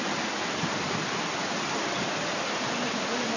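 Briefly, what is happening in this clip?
Small rock waterfall cascading into a pond: steady splashing of falling water.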